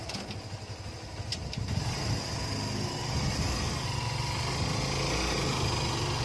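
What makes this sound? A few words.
motorcycle engine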